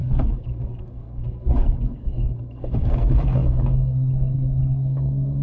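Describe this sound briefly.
Car engine running as the car drives on a rough dirt road, its low hum stepping up and down in pitch under a rumble of tyres, with repeated knocks and rattles as it jolts over the ruts.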